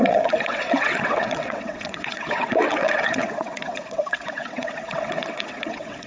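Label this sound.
water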